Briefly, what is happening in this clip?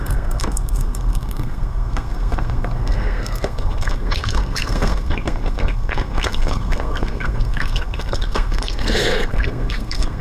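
Cooked crayfish shells cracking and being peeled apart by hand, with close-up crunching and chewing: a dense, irregular run of sharp cracks and clicks.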